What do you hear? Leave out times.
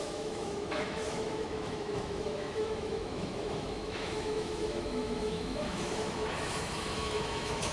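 Paris Métro MF77 train running into the station: a steady hum with a held tone and clicks of wheels over rail joints.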